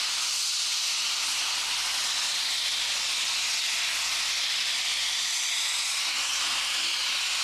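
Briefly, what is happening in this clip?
Norfolk & Western 475, a 4-8-0 steam locomotive, standing with steam hissing loudly and steadily.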